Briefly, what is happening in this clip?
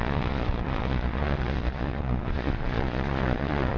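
Wind buffeting a helmet-mounted camera's microphone during a mountain bike ride on a dirt singletrack, with tyre and trail rattle underneath.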